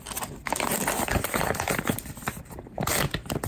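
Clear plastic tool bag crinkling and crackling as hands handle and open it, the crackles thickening from about half a second in.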